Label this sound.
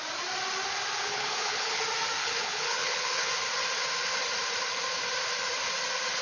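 drone motors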